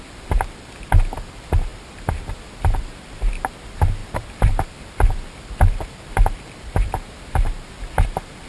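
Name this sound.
footsteps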